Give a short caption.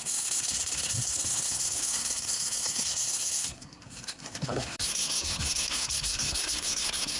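A strip of 320-grit abrasive belt pulled back and forth by hand around a steel John Deere hydraulic pump shaft, sanding out a nick.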